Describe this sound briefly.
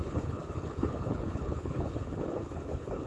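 Engine of a moving vehicle running steadily as it travels along a road.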